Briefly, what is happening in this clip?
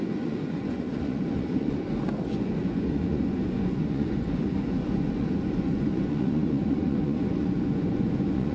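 Boeing 737-400 landing rollout heard from inside the cabin: a steady, loud roar from the CFM56 jet engines in reverse thrust, over the rumble of the wheels on the runway.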